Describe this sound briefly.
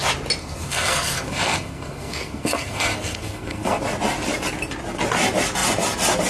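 Handsaw cutting through a piece of timber in a series of faint back-and-forth strokes.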